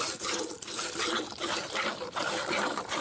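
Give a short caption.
A cow being milked by hand.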